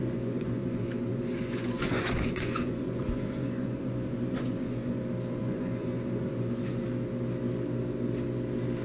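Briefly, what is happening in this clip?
A steady low hum.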